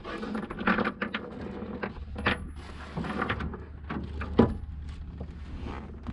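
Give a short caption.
Metal parts and hand tools clinking and knocking during hands-on engine work.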